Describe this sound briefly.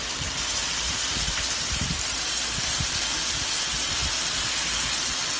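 Steady hiss of water running into a bathtub.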